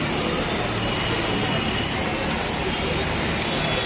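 Steady street ambience: traffic noise with a low engine hum, and indistinct voices of a crowd of people talking.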